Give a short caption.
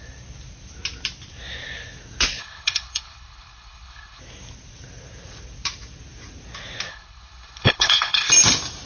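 Scattered light metallic clicks and clinks from ratchet strap buckles and shock absorber parts being handled.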